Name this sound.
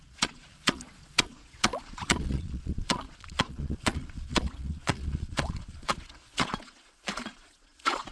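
ice chisel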